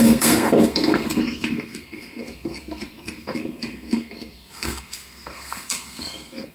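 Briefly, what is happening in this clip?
Metal parts of a Tormek knife jig being unscrewed, taken apart and set down: scattered clicks and knocks of metal on metal and on a plastic mat over a wooden table.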